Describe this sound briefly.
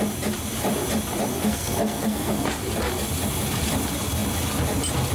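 Narrow-gauge steam locomotive.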